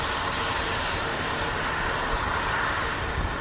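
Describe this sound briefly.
Steady rushing wind noise with a low, uneven rumble of wind buffeting the microphone.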